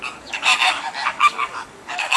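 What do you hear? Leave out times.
A flock of American flamingos calling.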